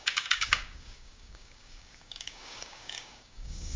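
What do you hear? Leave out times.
Typing on a computer keyboard.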